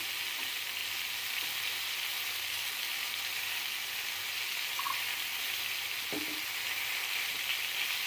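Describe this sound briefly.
Whole peeled pointed gourds (potol) sizzling steadily as they fry in oil in a kadai over a lowered flame, with scattered clicks and knocks through it.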